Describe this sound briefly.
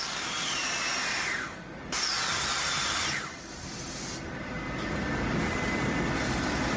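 A firewood processor running, its engine and hydraulics giving a steady machine drone.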